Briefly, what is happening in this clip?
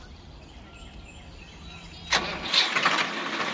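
Small DC electric motor and gear drive of a homemade toy tractor whirring under load.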